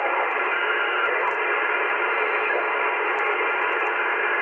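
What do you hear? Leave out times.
Shortwave band noise from an AOR AR8600 communications receiver in upper-sideband mode, tuned slowly upward through the 2.2–2.45 MHz range. It is a steady hiss with several faint steady whistles running through it.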